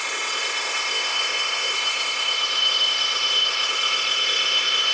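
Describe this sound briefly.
Wagner electric heat gun running steadily, its blower motor giving a high whine, as it blows hot air to shrink heat-shrink sleeves onto wire terminals.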